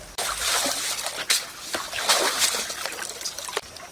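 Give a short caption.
Shallow river water splashing and trickling in irregular surges as people wade and scoop freshwater shellfish from the riverbed by hand.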